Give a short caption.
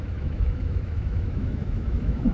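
Low, steady rumble of a distant twin-engine business jet on approach.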